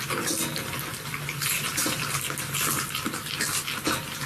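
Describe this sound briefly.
Pembroke Welsh corgis chewing raw cabbage leaves: an irregular, continuous run of small crisp crunches and mouth clicks, some louder bites standing out, over a faint steady low hum.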